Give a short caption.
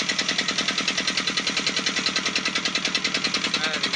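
The engine of a wood-cutting machine running steadily, with a rapid, even knocking beat that does not change.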